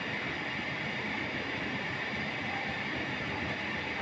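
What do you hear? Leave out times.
Steady background room noise, an even hiss with no distinct events.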